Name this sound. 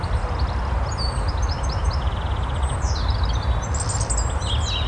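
bird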